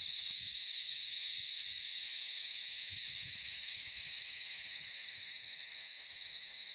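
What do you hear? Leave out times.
A chorus of cicadas singing in pine trees.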